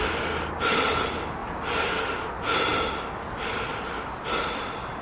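A person breathing hard, heavy breaths coming about once a second, five in all, growing fainter.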